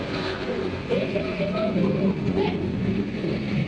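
A motor vehicle's engine running loudly and steadily, its pitch wavering up and down a little.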